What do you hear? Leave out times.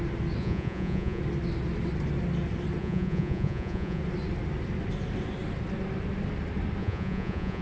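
Self-propelled forage harvester, heard from inside its cab, running steadily under load as it chops standing maize for Shredlage silage. Its engine and chopping gear make a loud, unbroken drone.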